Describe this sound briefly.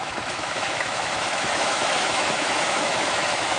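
A dense shoal of pangasius catfish thrashing and splashing at the pond surface in a feeding frenzy.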